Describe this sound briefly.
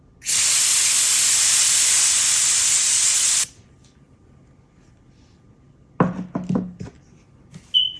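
Spray bottle wetting a coin and baking-soda powder on a rubber mat.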